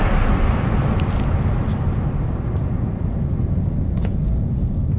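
Steady low background rumble, with a brief clink near the end.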